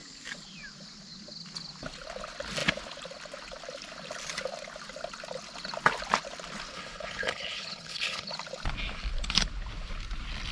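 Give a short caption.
Outdoor field ambience: insects shrilling steadily, with scattered knocks and scrapes of a long knife chopping and cutting taro plants.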